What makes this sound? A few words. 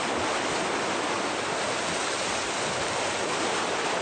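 waves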